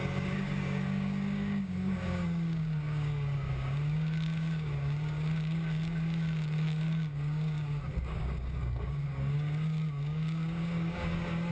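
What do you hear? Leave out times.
Rally car engine heard from inside the cabin, its revs climbing and dropping over and over as the car is driven hard around the circuit.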